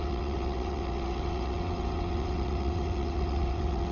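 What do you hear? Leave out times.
Diesel engine of a 2019 ASV RT-120 Forestry compact track loader running steadily at low speed with a steady whine over its note.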